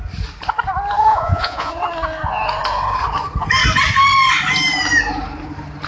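Gamefowl roosters crowing. A fainter crow runs through the first half, then a louder, longer crow comes about four seconds in and drops slightly in pitch as it ends.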